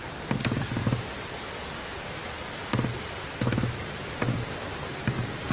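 Footsteps crunching through dry leaf litter on the forest floor: a handful of slow, uneven steps.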